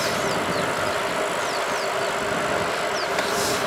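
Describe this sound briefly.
Steady rushing travel noise of a moving vehicle on the road, with a low steady hum.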